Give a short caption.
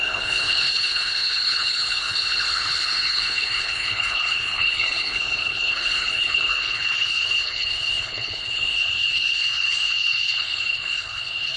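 F-16 Fighting Falcon's Pratt & Whitney F100 turbofan whining at low taxi power as the jet rolls along the taxiway: a steady, high, two-tone whine over a rushing hiss, swelling a little as the jet passes.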